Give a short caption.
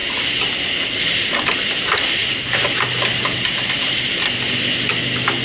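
Metal tools and engine parts clinking and knocking under a truck's hood during hand work at the alternator and accessory belt, over a steady hiss.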